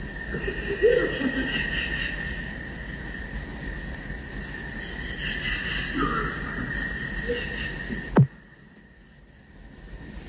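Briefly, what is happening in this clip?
Security-camera audio of a summer night outdoors.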